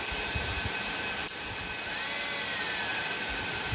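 Cooling fans of a Celestica DX010 100-gig network switch running loud just after power-on: a steady rush of air with a high whine, and a couple of faint clicks.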